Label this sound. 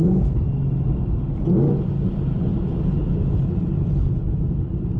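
car engine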